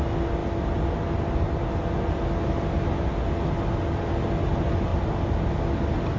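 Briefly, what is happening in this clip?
Inside the cabin, the Subaru Crosstrek's 2.5-litre flat-four boxer engine under full throttle, held at one steady high pitch by the CVT while the car keeps gaining speed, over a steady rumble of road and wind noise.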